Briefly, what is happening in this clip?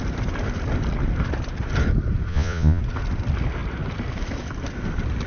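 Mountain bike ridden fast down a rough enduro trail: wind buffeting the microphone over tyre noise on dirt, with frequent clatter and knocks from the bike over rough ground and a faint steady high tone.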